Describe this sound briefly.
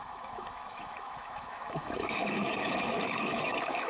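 Underwater sound of a scuba diver breathing out through a regulator.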